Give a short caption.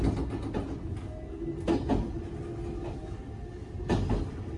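Cabin noise inside a running JR 381 series limited express electric train: a steady low rumble with irregular sharp clacks of the wheels over rail joints.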